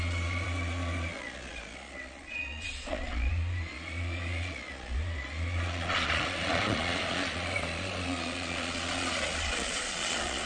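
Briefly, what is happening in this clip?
Heavy diesel earthmoving machinery working: a deep engine rumble that rises and falls as it revs under load.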